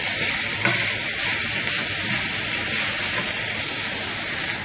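Shredded chicken and vegetables sizzling in hot oil in a frying pan while being stirred with a wooden spatula, with one sharp click about a second in.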